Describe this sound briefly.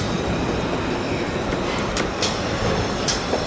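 Steady rumbling workshop noise in a large hangar, with scattered sharp metallic clinks and knocks from hand tools at a helicopter rotor hub.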